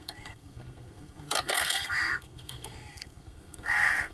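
Crows cawing, with calls about one and a half seconds in and again near the end, over a few light clicks and clinks of a spoon against teacups.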